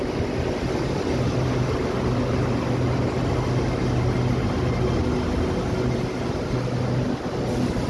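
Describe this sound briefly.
SRT Red Line electric train standing at the platform, its onboard equipment giving a steady low humming drone.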